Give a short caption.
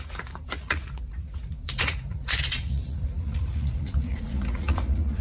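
Socket ratchet clicking in quick runs as a bolt on the side of an ATV engine's cylinder head is screwed in.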